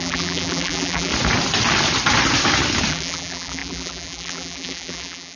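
Large spruce tree falling: dense cracking and snapping of wood and branches as it crashes down, loudest about one and a half to two and a half seconds in, then fading away.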